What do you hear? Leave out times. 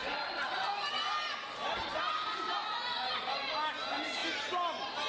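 Boxing crowd shouting and cheering without a break, many voices calling out over one another.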